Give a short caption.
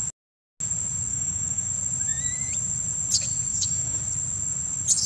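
Steady high-pitched insect drone over a low hum.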